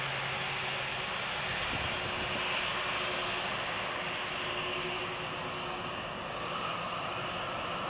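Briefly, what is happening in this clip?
Jet airliner engines running at taxi power.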